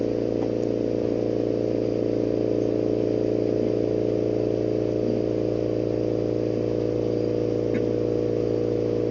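Steady machine hum of lampworking studio equipment running beside the torch, with a few faint ticks as tweezers pick at the hot glass bead.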